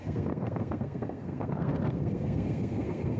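Passenger train running along the track, its noise heard loud through an open window or door, with wind buffeting the microphone.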